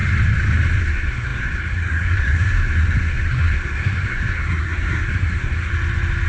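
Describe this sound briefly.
Can-Am ATV engine running steadily at low revs.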